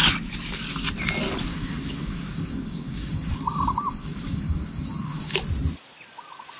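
Steady high-pitched insect chorus from the swamp, under a low handling rumble with a few knocks that stops abruptly a little past five and a half seconds in; a couple of short chirps are heard.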